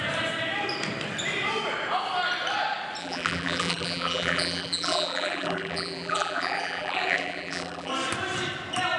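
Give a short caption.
Basketball bouncing on a hardwood gym court during play, with sneakers squeaking on the floor and players' voices calling out across the hall.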